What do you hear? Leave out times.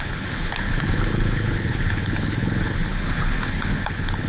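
Motorcycle engine running at low speed in slow traffic on a rain-soaked road, over a steady hiss of rain and wet tyres, with scattered sharp ticks.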